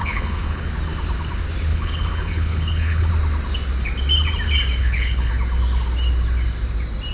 Shuangxi Park, Taipei - Early in the morning
The park early in the morning, Sony PCM D50 + Soundman OKM II